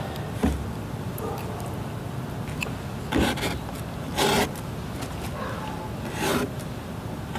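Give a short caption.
Paintbrush scraping oil paint across a large canvas in short, irregular strokes.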